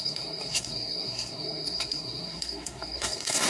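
A foil football-card pack is torn open by gloved hands: small crinkles and ticks, then a burst of crinkling near the end. A cricket chirps throughout in a steady high trill.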